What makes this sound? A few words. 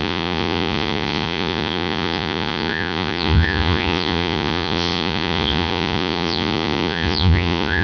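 bird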